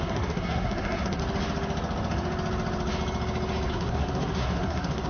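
Engine of a motorized outrigger fishing boat running steadily with a rapid, even beat, loud and close.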